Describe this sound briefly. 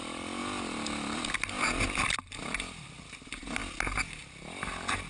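Dirt bike engine running on a trail ride, its pitch rising and falling in repeated surges as the throttle is worked, with frequent sharp knocks and clatter.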